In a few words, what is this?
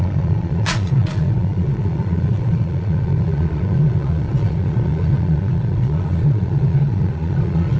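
furnace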